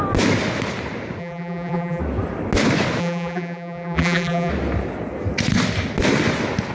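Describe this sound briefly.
Aerial firework shells bursting one after another: sharp bangs with crackling between them.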